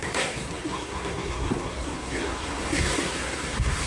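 Diced meat sizzling in a large wok as it is stirred with a metal spatula and ladle, with a sharp metal clink against the wok about a third of a second in and another near three seconds in.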